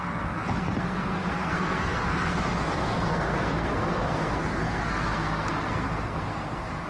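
A passing vehicle: a rushing noise that swells to its loudest around the middle and fades again, over a low steady hum, with a short click about half a second in.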